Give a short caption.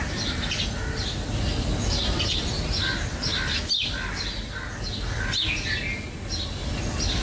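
Many birds chirping in quick short calls.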